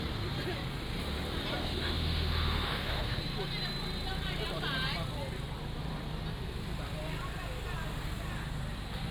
Xinyi Rd., Shengang Township - Walking in the market
Walking in the market, Traffic sound, Vendors, motorcycle
Changhua County, Taiwan, 15 February